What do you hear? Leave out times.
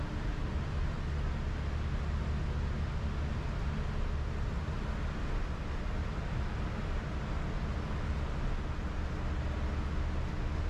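Interior of a city transit bus driving at highway speed: a steady low engine and drivetrain drone under constant tyre and road noise on wet pavement.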